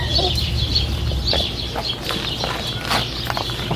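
Chickens clucking at a low level, with a short gliding call near the start and scattered light clicks.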